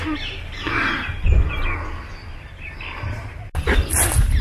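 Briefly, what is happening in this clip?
Birds chirping over outdoor background noise, with scattered short clicks.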